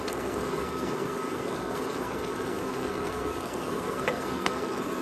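Pork chops simmering in a soy-based bistek sauce in a wok, a steady bubbling sizzle, with a few light taps of a wooden spatula against the pan.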